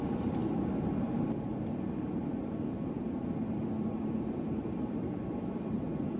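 A loud, steady mechanical drone, like a machine or blower running, with no clear rhythm.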